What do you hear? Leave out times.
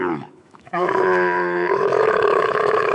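Dromedary camel calling: one short call.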